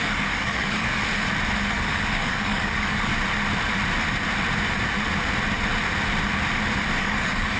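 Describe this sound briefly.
Steady engine and road noise of a car driving at speed on a race track, picked up by a camera mounted outside on the car's rear, with no sharp changes in revs.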